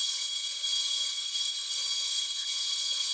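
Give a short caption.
Bench belt sander running and grinding a steel axe head, a steady motor whine over the rasp of the abrasive belt.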